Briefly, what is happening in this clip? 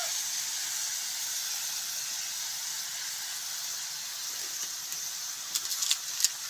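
Catfish adobo simmering in its soy-vinegar sauce in a wok: a steady sizzling hiss.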